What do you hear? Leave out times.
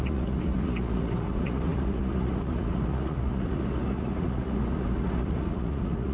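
Road noise of a moving car heard from inside the cabin: a steady low rumble with hiss.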